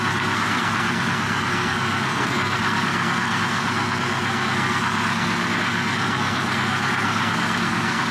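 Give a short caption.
Diesel truck engine idling steadily at an even speed, with no revving.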